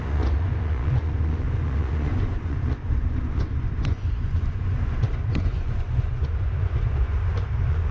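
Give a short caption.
Small aluminium boat underway on a river, its motor running at a steady cruising speed with a deep drone, and water rushing along the hull.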